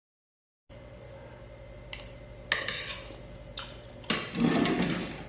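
A metal fork clinking against a ceramic plate of siomay. It comes in a few sharp clinks after a second and a half of dead silence, then a louder, longer noisy stretch near the end, over a low steady hum.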